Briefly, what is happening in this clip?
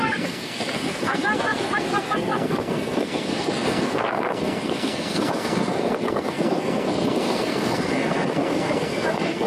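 Small sea waves lapping and splashing, with wind rumbling on the microphone and faint distant voices now and then.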